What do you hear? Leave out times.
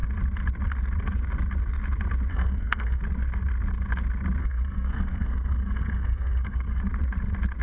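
Steady low rumble of wind buffeting and road vibration picked up by an action camera mounted on a mountain bike's handlebars, as the knobby front tyre rolls over a concrete road, with scattered small clicks and rattles from the bike.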